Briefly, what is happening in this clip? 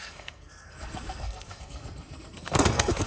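Domestic pigeons cooing.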